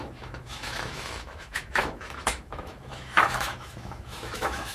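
Pages of a hardcover picture book being turned and handled: several short paper swishes and rustles, the loudest about two and three and a half seconds in.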